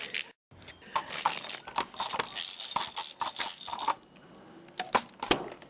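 Hand-cranked rotary egg beater whisking raw egg in a drinking glass: rapid clicking and rattling of its gears and beaters against the glass for about three seconds, then a couple of sharp knocks near the end.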